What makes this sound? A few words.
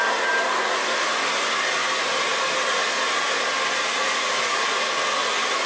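hair dryer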